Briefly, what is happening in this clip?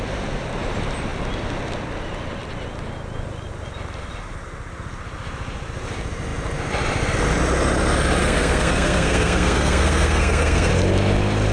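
Honda PCX125 scooter's single-cylinder four-stroke engine running under way, heard from inside a full-face helmet along with wind and tyre noise.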